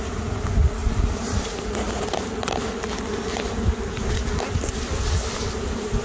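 Honeybees buzzing in a steady hum from an opened hive, with a frame covered in bees lifted out of the box. A couple of sharp clicks come about two seconds in.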